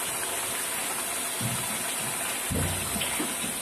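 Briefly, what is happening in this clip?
Lentil vadas deep-frying in hot oil, a steady sizzle.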